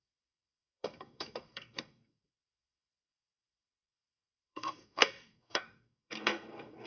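Short knocks and clatters of a wooden box side being handled and set against the metal clamping face of a Shaper Workstation: a small cluster about a second in, then a louder run of sharp knocks over the last few seconds.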